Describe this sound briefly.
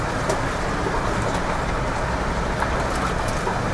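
Jeep Wrangler driving slowly over a bumpy dirt trail, heard from inside the cab: a steady low engine and drivetrain rumble with occasional knocks and rattles.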